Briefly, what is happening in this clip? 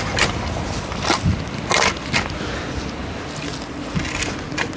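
Steel shovel scooping and scraping loose garden soil while backfilling a planting hole around a young fruit tree, with a handful of short, sharp scrapes.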